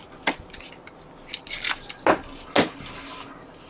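Trading cards handled with gloved hands: cards sliding and tapping against each other and the table, with scattered sharp clicks, the two loudest a little past the middle.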